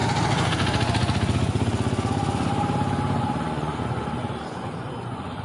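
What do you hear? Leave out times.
An engine idling steadily with a fast, even beat.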